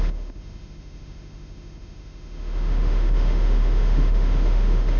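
Steady hiss and low mains hum of an old analogue videotape soundtrack with no programme sound. It drops away for about two seconds shortly after the start, then comes back.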